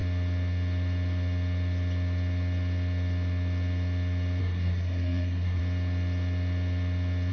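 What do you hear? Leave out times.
Steady low hum with a string of even overtones, unchanging throughout: an incubator running.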